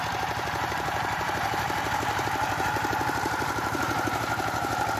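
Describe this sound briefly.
Two-wheel power tiller's single-cylinder diesel engine running steadily under load with a fast knocking beat as its rotary tiller churns dry soil.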